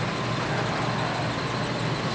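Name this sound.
hum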